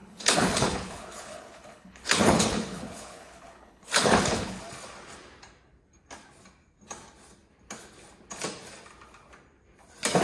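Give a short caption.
Honda walk-behind lawn mower's engine being pull-started from cold: six yanks of the recoil starter cord turn it over without it firing.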